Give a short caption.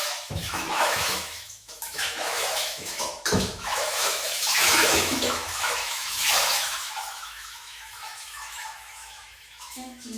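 Bathwater in a tub being scooped and splashed over a wet dog by hand, in uneven surges of splashing and pouring.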